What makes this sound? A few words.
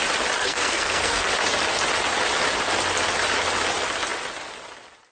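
rain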